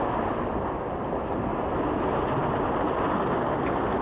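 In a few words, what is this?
waves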